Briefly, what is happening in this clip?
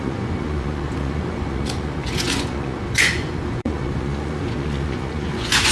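Two-piece metal cocktail shaker tins, with ice inside, being fitted and knocked together: a few sharp clicks.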